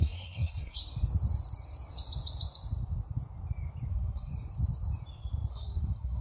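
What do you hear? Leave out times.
Small songbirds singing.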